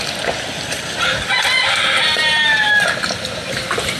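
A rooster crowing once, faintly, about one and a half seconds in. It is one drawn-out call that drops slightly in pitch at the end.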